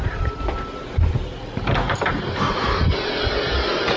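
Wooden interior door being opened by hand: a sharp click of the latch about two seconds in, among low bumps of footsteps and handling.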